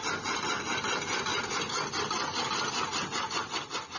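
Old camel-driven chaff cutter running: a fast, even, scraping clatter of its gearing and cutting mechanism, about six or seven strokes a second.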